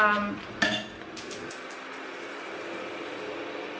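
A wallet being handled: a sharp click about a second in, then a few light metallic clinks.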